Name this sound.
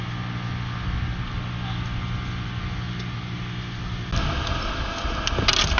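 connectors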